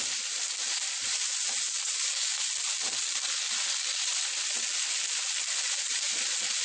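Pancetta and sliced spring onion sizzling steadily in a hot nonstick frying pan as the onion softens, with light scrapes as a silicone spatula stirs them now and then.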